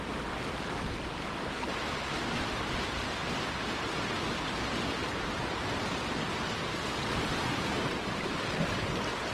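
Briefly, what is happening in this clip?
Whitewater rapids of a river running high in flood, rushing steadily.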